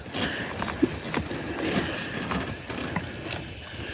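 Steady high-pitched chorus of insects in a summer field, with a few faint rustles of a corn husk being handled.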